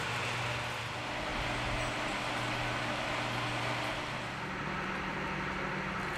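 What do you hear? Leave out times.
Steady whirring of electric fans and an evaporative air cooler.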